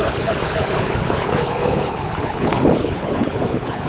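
Steady low rumble of outdoor background noise, with faint voices in the first second or two and a short click near the three-second mark.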